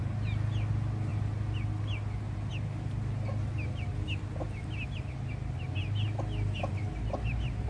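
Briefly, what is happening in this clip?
Month-old Silkie chicks peeping.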